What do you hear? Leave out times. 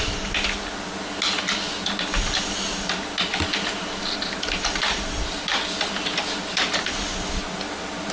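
Keys typed on a computer keyboard in irregular runs of quick taps with short pauses between them.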